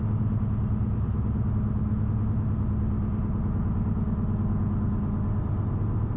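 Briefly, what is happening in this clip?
The 6.0L Vortec V8 of a 2016 Chevrolet Silverado 2500HD with an aftermarket exhaust that dumps ahead of the rear wheels, heard from inside the cab at a steady cruise. It makes a steady low drone, with road and tyre noise from badly chopped tyres underneath.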